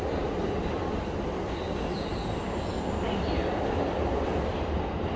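Red Keikyu electric train running along the platform: a steady, loud rumble of wheels and running gear, with the hiss above it thinning near the end as the cars move on.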